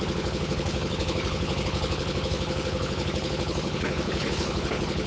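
A small engine running steadily at idle, with an even low chugging beat of about seven pulses a second. A few faint scrapes of a metal spatula against the wok come in the second half.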